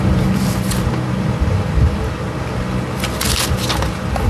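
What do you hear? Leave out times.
Crisp paper rustling and crinkling in several short bursts as a folded paper instruction leaflet is opened out and handled, over a steady low hum.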